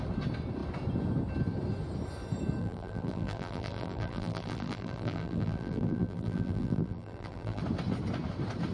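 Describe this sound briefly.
Freight cars rolling past at close range.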